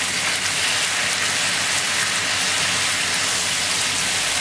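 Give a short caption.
Pork, cabbage and bean sprouts sizzling steadily in a bubbling sauce in a hot frying pan, stirred now and then with a wooden spatula.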